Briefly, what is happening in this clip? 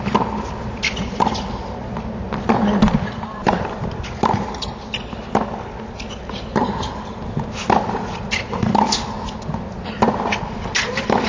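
Tennis rally on a hard court.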